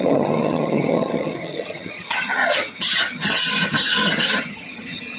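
The metal lid of a camping cook pot being set onto the pot on a gas camping stove. About two seconds in there is a sharp clink, then a second or so of clattering and scraping as the lid settles, and one light clink near the end. Before the lid goes on there is a low rubbing noise.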